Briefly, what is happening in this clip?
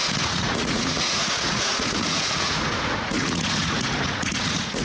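Large professional fireworks display firing a dense, continuous barrage of overlapping bursts.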